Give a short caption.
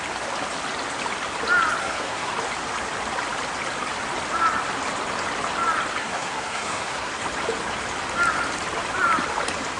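Water trickling steadily along a shallow stone gutter.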